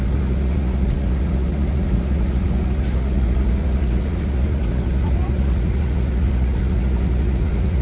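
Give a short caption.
The engine of a Philippine outrigger boat (bangka) running steadily under way, a constant low drone, with water washing along the hull and float.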